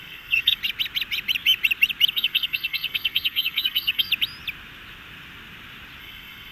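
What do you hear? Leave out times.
Ospreys calling at the nest.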